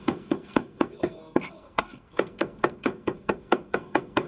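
Two cleavers chopping green chili peppers on a thick wooden chopping block: a fast, even run of knocks, about four or five a second, with a short break about a second in.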